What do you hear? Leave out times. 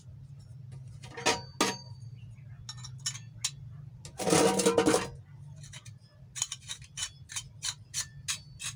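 Galvanized steel pipe fittings clinking and clicking against each other and a tin can as they are handled and screwed together.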